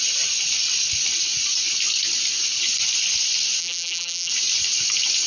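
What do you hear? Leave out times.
Fish deep-frying in a karahi of hot oil: a steady sizzling hiss with many small crackles and pops.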